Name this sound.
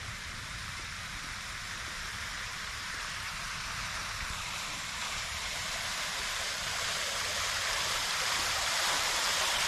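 fountain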